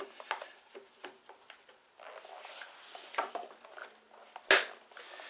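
Air cleaner being fitted back onto a push mower's engine by hand: scattered light clicks, knocks and rubbing of parts, with one sharp click near the end as it seats.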